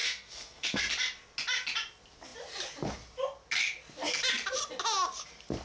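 Baby laughing hard in a string of short bursts, about one a second.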